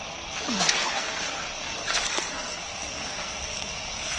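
Steady outdoor background hiss on the water with faint water lapping, and a few faint, brief calls, one falling in pitch about a second in.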